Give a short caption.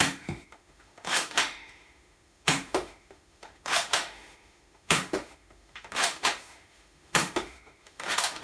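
Plastic Type 95 rubber-bullet toy rifle being primed with its charging handle and fired shot after shot.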